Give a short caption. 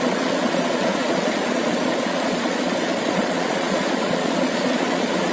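Shallow rocky stream rushing and splashing over boulders in small cascades: a steady, even rush of water.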